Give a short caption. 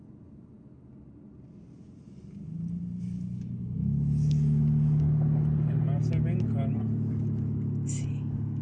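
Car road noise heard from inside the moving car.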